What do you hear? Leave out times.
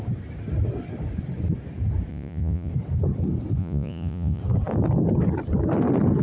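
Wind buffeting the microphone with a steady low rumble over the sound of surf breaking on the beach.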